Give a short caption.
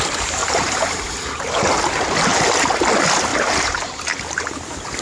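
Shallow creek water splashing and sloshing in irregular swells as someone wades through it.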